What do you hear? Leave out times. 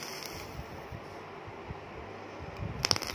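Juice-soaked Kanthal A1 coil in a Zeus RTA deck sizzling and crackling as the mod fires it in several short bursts.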